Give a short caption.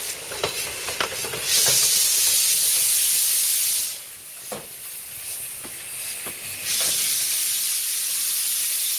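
La Meuse narrow-gauge steam tank locomotive moving slowly.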